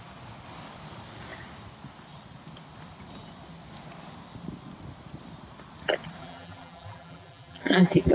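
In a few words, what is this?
insect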